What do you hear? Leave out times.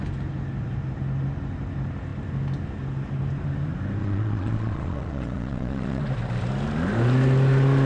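Boat outboard motor running at low speed.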